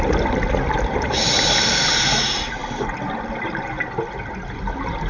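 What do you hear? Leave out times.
Scuba diver breathing through a regulator underwater. Each inhale is a short hiss and each exhale a low rush of exhaust bubbles.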